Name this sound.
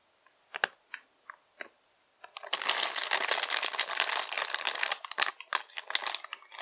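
plastic bag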